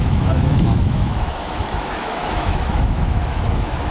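Street noise: a steady low rumble with voices of passers-by in the background.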